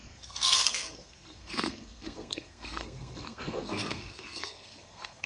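A person biting into a raw red onion with one loud crunch about a second in, then chewing it, with many small crunches and wet clicks.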